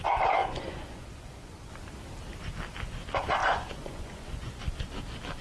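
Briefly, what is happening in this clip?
Serrated knife sawing through a chilled, cream-cheese-filled flour tortilla roll on a wooden cutting board.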